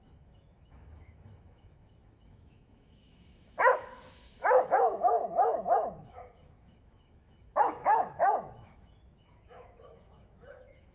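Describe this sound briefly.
Dogs barking at an Asian water monitor they have chased up a coconut palm.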